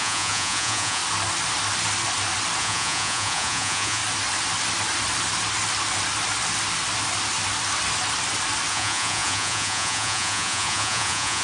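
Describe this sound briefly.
Water spraying from a shower head into a whirlpool bathtub as it fills: a steady, even hiss of spray falling on the tub floor.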